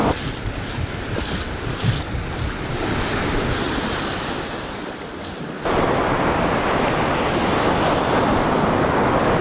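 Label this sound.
ocean surf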